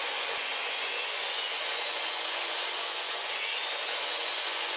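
Portable jobsite table saw running steadily while a board of solid wood is fed through the blade. This is the first of two passes that cut a rabbet out of the frame stock.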